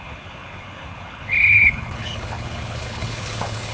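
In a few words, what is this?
whistle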